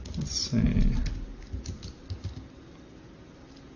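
Typing on a computer keyboard: a short run of keystrokes over the first two and a half seconds, with a brief low voice sound about a second in.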